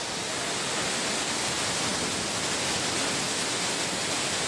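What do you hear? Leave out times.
Cyclone storm wind and heavy rain, a loud, steady rushing.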